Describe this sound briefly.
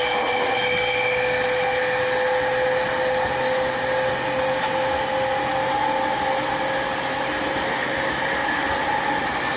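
E231 series 1000-numbered electric train heard aboard a motor car while running: the VVVF inverter and traction motor whine climbs slowly and steadily in pitch over the wheel and rail running noise.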